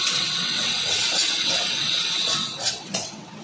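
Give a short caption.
Poppy-seed paste, onions and ground spices sizzling in hot mustard oil in a steel kadai while a metal spatula stirs them, scraping and clicking against the pan.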